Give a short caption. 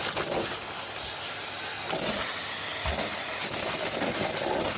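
Numatic Hetty tub vacuum cleaner running steadily while its floor tool sucks pistachio shells and small paper squares off carpet. The debris clatters and crunches up the hose in irregular bursts, with quieter stretches between them where only the motor's hum is heard.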